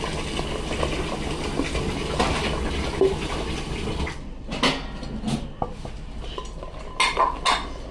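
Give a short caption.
Wire whisk mixing cornbread batter in a glass mixing bowl.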